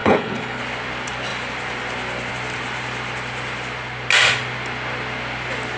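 Two sharp clicks of small tools and plastic and metal parts on an Alcatel Idol 3 smartphone being reassembled: one just after the start, a louder, brighter one about four seconds in. A faint steady hum lies under both.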